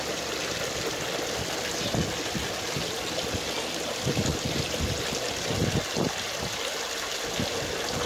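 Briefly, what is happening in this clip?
Water trickling and splashing steadily into a fish pond.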